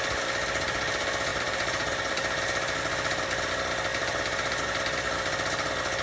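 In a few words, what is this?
generator engine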